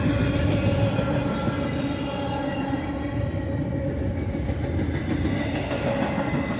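Loaded double-stack intermodal well cars rolling past on a freight train: a loud, steady rumble of steel wheels on rail, with several high, held squealing tones from the wheels over it.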